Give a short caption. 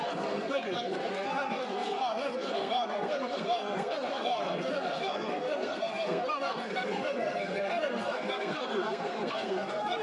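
Many voices praying aloud at once, a continuous babble of overlapping speech with no words standing out.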